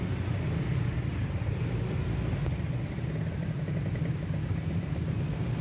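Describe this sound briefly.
Low, steady rumble of motorcycle and car engines crawling through a traffic jam.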